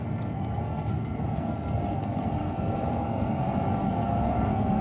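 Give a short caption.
Caterpillar C13 diesel engine of a 2007 MCI D4500CL coach, heard on board while the bus is under way.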